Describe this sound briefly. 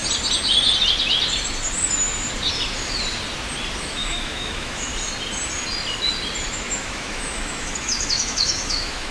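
Small songbirds chirping and trilling over and over, over a steady outdoor background hiss.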